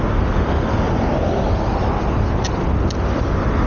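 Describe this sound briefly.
Wind buffeting the microphone of a camera on a moving bicycle, with a heavy low rumble of air and road noise.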